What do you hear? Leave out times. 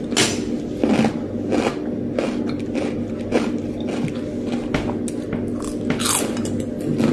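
Close-miked chewing and crunching of raw salad vegetables and a crispy snack: irregular sharp crunches with softer chewing between.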